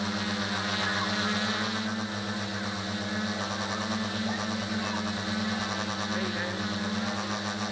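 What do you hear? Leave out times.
Tricopter's electric motors and propellers whining steadily, heard from the camera on board the craft.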